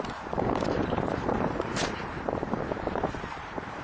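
Footsteps crunching on gravel in irregular steps, mixed with wind noise on the microphone.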